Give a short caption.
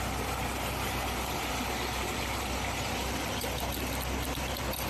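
Steady wind rumble on the microphone.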